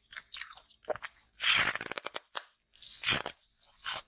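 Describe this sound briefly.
Close-miked ASMR eating: a run of bites and chewing with sharp, crisp crunches, a few louder bites standing out among denser chewing.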